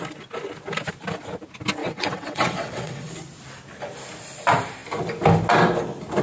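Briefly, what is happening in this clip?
Handling noise from a microwave oven being reassembled: the control panel and its circuit board are fitted back into the sheet-metal chassis, giving scattered clicks, knocks and scraping, with a few sharper knocks.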